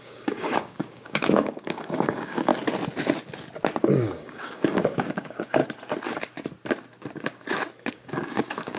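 Cellophane shrink-wrap being torn off a cardboard trading-card box and crumpled, then the box lid opened and foil card packs handled: an irregular run of crinkles, rips and sharp clicks, loudest about one and a half and three and a half seconds in.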